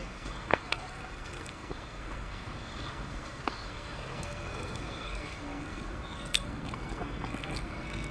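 Eating by hand: quiet chewing and the soft squish of fingers mixing rice and daal on a steel plate, with a few sharp clicks.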